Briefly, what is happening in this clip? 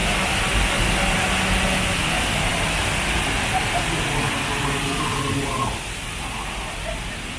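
Theme-park flash-flood effect: a torrent of water gushing down and splashing hard against the ride tram's windows.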